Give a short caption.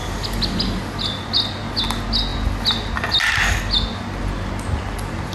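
Ducklings peeping softly.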